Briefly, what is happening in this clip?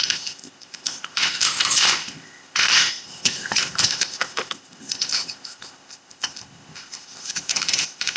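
Thin aluminum sheet cut from a soda can being handled and taped.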